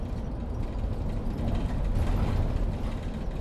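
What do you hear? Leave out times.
Mercedes-Benz Citaro C2 Ü hybrid bus with Voith automatic gearbox, heard from inside while driving.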